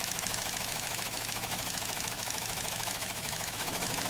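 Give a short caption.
Teleprinter printing an incoming telegram.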